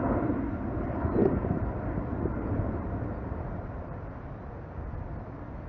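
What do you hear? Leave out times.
Jet engine noise from a four-engine widebody jetliner climbing out after takeoff: a steady, deep rumble that slowly fades as the aircraft moves away.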